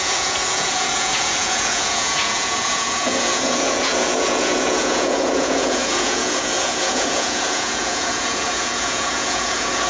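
400-watt Party City fog machine firing, a steady hiss as it pushes fog out through a vortex fog chiller. It grows a little louder between about three and a half and five and a half seconds in.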